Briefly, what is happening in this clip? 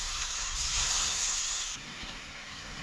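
Food sizzling in a hot pan while it is stirred, the spoon scraping and knocking against the pan.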